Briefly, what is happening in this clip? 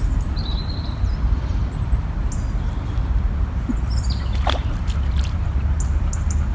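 Outdoor woodland ambience: birds chirping here and there over a steady low rumble.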